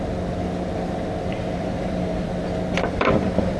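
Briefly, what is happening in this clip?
Steady room hum with a few short, sharp taps and clicks from small hobby tools and masking tape being handled on a wooden workbench.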